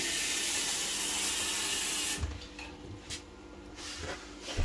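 Kitchen sink tap running steadily into a small plate, turned off abruptly about two and a half seconds in; a soft thump near the end.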